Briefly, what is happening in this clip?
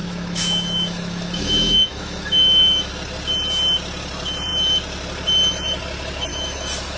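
Heavy boom truck's engine running and revving up in several spurts while it manoeuvres.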